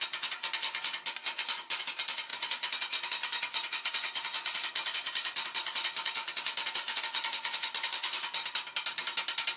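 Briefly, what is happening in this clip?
Rapid metal-on-metal clatter of a flat steel blade chopping noodles and vegetables on a flat iron griddle, a fast continuous rattle of strikes.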